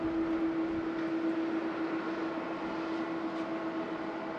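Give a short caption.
Jet airliner engines running at taxi idle: a steady whine with higher overtones, over an irregular low rumble.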